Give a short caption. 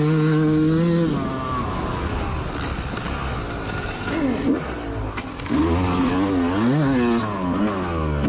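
Yamaha YZ250 two-stroke dirt-bike engine being ridden hard.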